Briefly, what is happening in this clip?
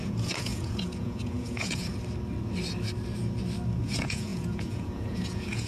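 Cardboard LP record jackets being flipped through in a bin: faint rubbing and sliding of sleeves against each other, with a handful of sharper clicks and knocks.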